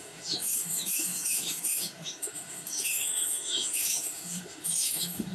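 Steel tailoring scissors cutting through layered cotton fabric along a marked curve: a run of short, crisp snips at irregular intervals, with small pauses between them.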